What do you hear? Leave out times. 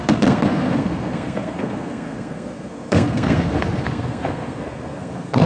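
Aerial firework shells bursting one after another.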